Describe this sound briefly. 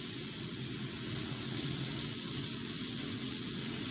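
Jet turbine engine mounted on a minivan running steadily: a high, steady whine over a continuous rushing noise.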